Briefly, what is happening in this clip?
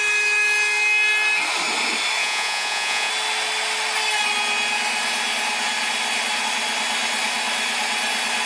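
Bosch Colt trim router on a CNC machine cutting bamboo board with a 2-flute bit: a steady high motor whine over the cutting noise.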